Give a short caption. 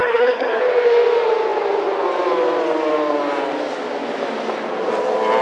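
A pack of superbike racing motorcycles accelerating hard from the race start, many engines revving at once.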